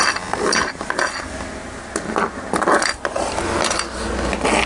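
Small plastic toy figures being handled on a wooden tabletop: irregular small clicks and knocks with some rubbing between them.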